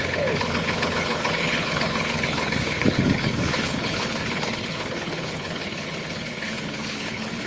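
Sonalika tractor diesel engines running with a steady clatter while one tractor tows the other on a rope. A short louder burst comes about three seconds in, and the sound eases a little afterwards.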